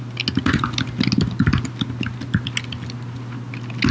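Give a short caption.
Typing on a computer keyboard: irregular runs of key clicks with short pauses, over a faint low hum.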